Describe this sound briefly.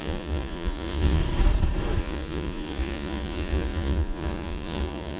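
Formation of four BAE Hawk Mk.51A jet trainers passing overhead, their Rolls-Royce Turbomeca Adour turbofans giving a steady jet engine noise with an uneven low rumble.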